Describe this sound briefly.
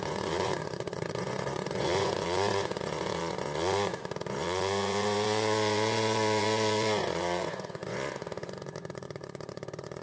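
DLE 85cc single-cylinder two-stroke petrol model aircraft engine running with a spinning wooden propeller on its first run. It settles from a faster speed to a wavering idle with short throttle blips.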